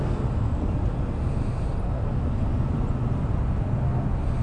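Steady low rumble of road traffic noise, with no distinct events.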